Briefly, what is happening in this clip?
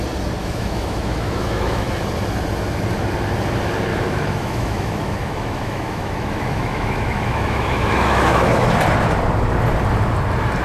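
Road and engine noise inside a moving car's cabin.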